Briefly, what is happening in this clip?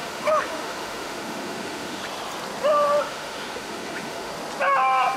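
Hunting dogs giving short, faint bays while running a rabbit out of sight.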